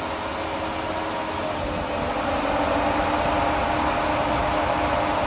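Electric radiator cooling fans coming on under the adjustable fan controller: a steady rush of air with motor hum that grows louder about one and a half to two and a half seconds in as the fans spin up.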